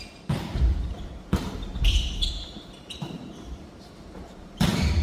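A volleyball being passed around in a large gymnasium: four sharp hollow smacks of the ball off players' forearms and hands, one every second or two, the last the loudest.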